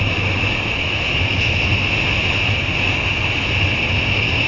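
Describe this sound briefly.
Steady wind buffeting a body-mounted action camera's microphone, over water rushing past a kiteboard riding across the sea.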